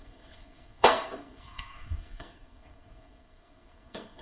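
Metal clicks and a dull knock as the cylinder and piston of a BMW R100 boxer engine are handled and worked into place: a sharp click about a second in, a low knock a second later, and another click near the end.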